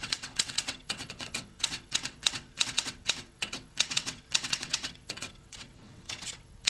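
Rapid, uneven keystroke clicks of typing, like a typewriter, several strokes a second with short pauses between runs.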